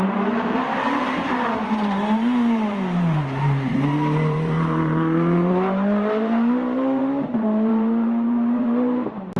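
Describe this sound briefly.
Rally car engine revving hard, its pitch climbing and dropping again several times over.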